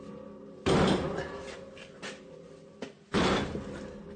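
Two heavy blows from a big pavement hammer on the van's steel road wheel, about two and a half seconds apart, each ringing on afterwards. The wheel has been bolted on back to front so the blows drive out a seized front wheel bearing and hub.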